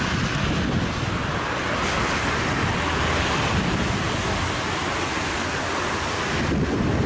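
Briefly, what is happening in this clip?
Wind buffeting the camera's microphone: a steady, rushing rumble.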